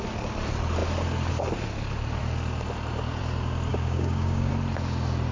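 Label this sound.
SUV engine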